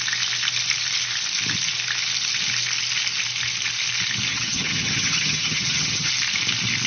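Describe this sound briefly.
Chicken karaage deep-frying in a pan of oil, a steady crackling sizzle of bubbling oil.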